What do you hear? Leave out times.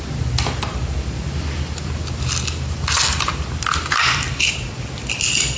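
Small plastic toy cups handled and opened, with sharp clicks and crinkles.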